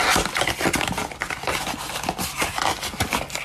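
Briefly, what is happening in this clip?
Foil wrappers of Panini Mosaic basketball card packs crinkling and rustling as they are handled, with some tearing of packaging.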